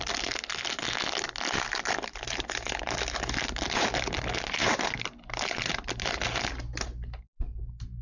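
Crinkling and crackling of a trading-card pack wrapper and cards being handled close to the microphone, with many small sharp cracks; it breaks off shortly before the end.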